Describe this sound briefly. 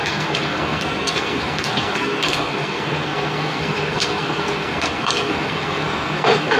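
Chicken and sauce simmering in a stainless steel pot on an induction cooker: a steady hiss with small scattered ticks and pops, over a low hum.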